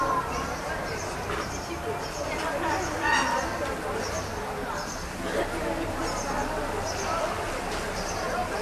Soundscapes > Urban
003A 091112 0826 SP Resort swimming pool before dinner
Resort swimming-pool atmosphere before dinner. This recording has been made in a resort located in benalmadena Costa (Andalusia, Spain), at the end of a hot and sunny holiday afternoon. One can hear voices of adults and children enjoying their vacation, as well as sounds from the swimming-pool (water, splash) and from the terrace of the small restaurant located just near the pool. Some birds (sparrows, seagulls) can be heard in the background. Recorded in June 2025 with a Yamaha pocketrak c24. Fade in/out applied in Audacity. Please note that this audio file has been kindly recorded by Dominique LUCE, who is a photographer.